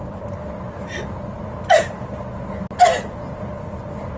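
A woman crying: two sharp, loud sobs about a second apart, after a fainter one.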